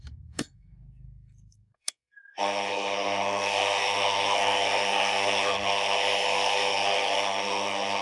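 A few sharp plastic clicks as the Sony portable radio's plug goes into a power strip and the set is switched on. About two seconds in, its speaker starts loud static hiss with a steady low hum under it: the radio is on but tuned between stations.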